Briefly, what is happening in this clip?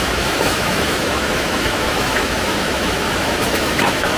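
Steady rushing of a forest stream, with a few short sharp clicks and knocks over it.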